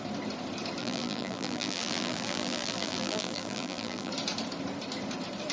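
Undershot water mill running: a steady rush of water with a faint clatter from its works.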